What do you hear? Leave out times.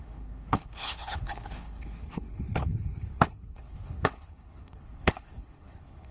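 Dry grass rustling and twigs snapping as a small grass fire is built and fed by hand.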